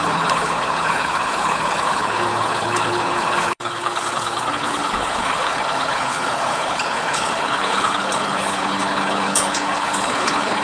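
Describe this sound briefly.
Crowd murmur in a busy exhibition hall, mixed with the running sound of a model diesel locomotive: a low hum whose note steps up and down.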